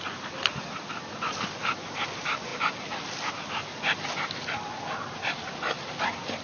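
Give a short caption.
A dog panting faintly, with short irregular clicks and rustles.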